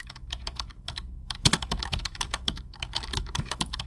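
Computer keyboard typing: a quick, irregular run of key clicks.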